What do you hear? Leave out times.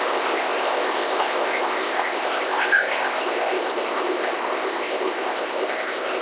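Steady rushing and bubbling of aquarium aeration and filters running in many tanks.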